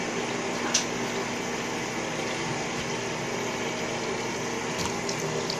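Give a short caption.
Water running steadily from a bathroom tap, with a few faint knocks.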